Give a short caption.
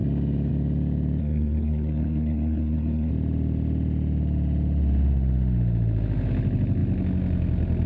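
VW Rabbit pickup's four-cylinder diesel engine, heard close at the tailpipe as the truck drives off.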